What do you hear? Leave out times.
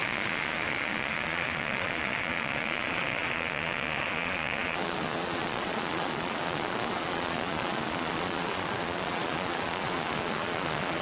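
Mountain river in full spate after a deluge, a loud steady rush of churning white water cascading over rocks. Its tone changes abruptly a few times.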